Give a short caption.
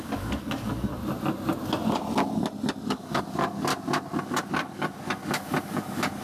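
Scania V8 truck engine, tuned past 1000 hp with a changed turbocharger and a heavily modified exhaust, revving hard under way.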